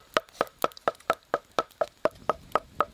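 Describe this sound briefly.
Wooden pestle pounding in a wooden mortar.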